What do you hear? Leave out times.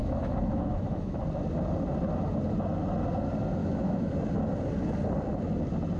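Motorcycle engine running at a steady cruising pace with a constant hum.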